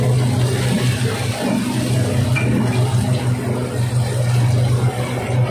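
Barbecue sauce of ketchup and soy sauce sizzling in a hot pan on a gas burner, a steady hiss with a low hum underneath.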